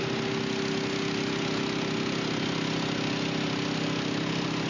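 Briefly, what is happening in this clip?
Portable band sawmill's gasoline engine running steadily, without rising or falling in pitch.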